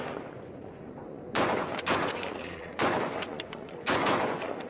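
Rifle gunfire: about five sharp shots at irregular intervals, the last two close together, each trailing off in a ringing echo.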